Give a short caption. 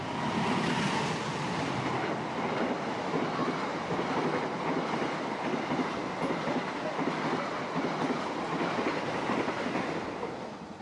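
Diesel-electric locomotive-hauled passenger train passing close by. The sound builds as the locomotive nears.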